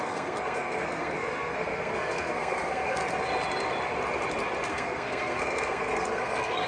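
O-gauge model freight train rolling on three-rail track: a steady rumble of metal wheels with a light clicking over the rail joints.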